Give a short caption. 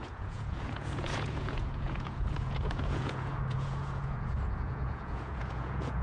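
Crackling and rustling as a person shifts on dry leaf litter and sits back into a nylon hammock draped with a wool blanket.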